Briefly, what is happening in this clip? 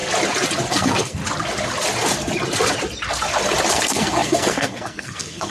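Water splashing and streaming back into a plastic tub as long wet hair is dunked, lifted out and squeezed by hand. The splashing comes in uneven spells.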